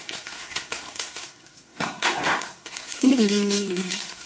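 Scissors snipping through brown paper wrapping, with sharp clicks of the blades and the paper crinkling as it is cut and pulled open. A woman gives a short hum with a falling pitch about three seconds in.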